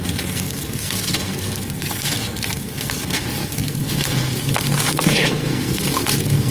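Fingers crushing and crumbling a dry, crumbly lump, giving irregular crisp crunches and crackles, with a few sharper snaps a little past the middle.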